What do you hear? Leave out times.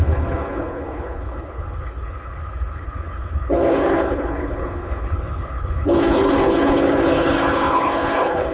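Diesel freight locomotive horns sounding multi-note chords in several long and short blasts.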